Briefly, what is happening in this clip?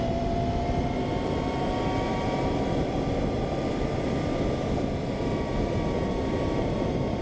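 Yamaha FZR600R inline-four motorcycle engine running under way, its pitch rising and falling with the throttle and the gears, heard through heavy wind rumble on the camera microphone.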